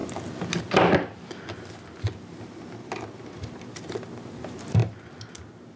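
Handling noises of pliers and a sealed lead-acid battery being picked up and its spade connector worked onto the terminal: a loud clattering rustle about a second in, then a few scattered knocks and clicks, the strongest a knock about five seconds in.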